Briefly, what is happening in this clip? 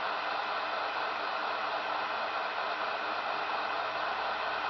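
Super Jopix 2000 CB radio's speaker giving a steady hiss of receiver noise, with the injected test signal weakened to the edge of the receiver's sensitivity, around −110 to −125 dBm, so it is nearly lost in the static.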